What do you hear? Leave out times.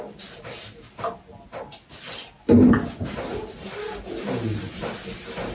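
A makeup-remover wipe rubbing over a face, soft and quiet, with a few short knocks.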